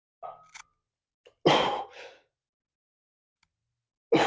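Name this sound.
breathing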